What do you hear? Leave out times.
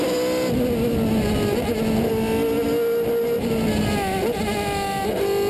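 Single-seater race car engine at high revs, heard from on board: the pitch climbs through each gear, breaks at quick gear changes and dips as the car slows for corners, over and over.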